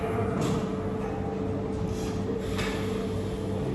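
Steady mechanical hum over a constant rushing background noise, with a couple of faint soft knocks.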